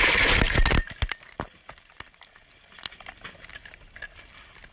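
Loud crashing and crackling noise from a crash filmed on a tumbling camera. It cuts off suddenly about a second in, leaving faint scattered crackles and rustling.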